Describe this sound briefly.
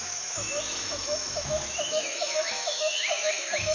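Forest ambience: a steady high drone of insects with bird chirps.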